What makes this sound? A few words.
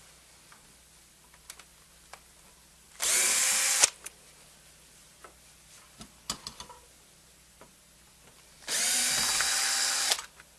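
cordless drill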